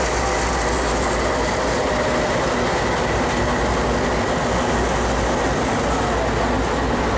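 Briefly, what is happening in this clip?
Freight cars rolling slowly past, wheels clicking over the rail joints with some wheel squeal.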